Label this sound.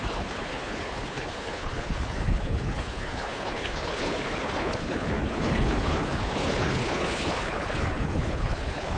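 wind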